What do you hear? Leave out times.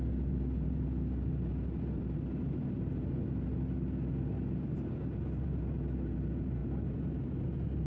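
Steady airliner cabin noise at a window seat: the jet engines and airflow running as a loud, even rumble with a low steady hum.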